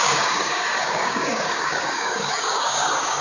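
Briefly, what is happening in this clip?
Water falling like heavy rain from a round cooling tower's fill into its basin: a steady rushing hiss.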